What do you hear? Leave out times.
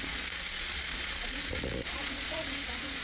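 Salmon sizzling steadily on a hot tabletop grill pan, with a few brief knocks as metal chopsticks turn and lift the fish.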